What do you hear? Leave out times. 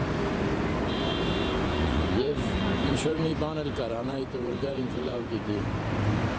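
City street ambience: steady road traffic noise, with passers-by talking in snatches over it.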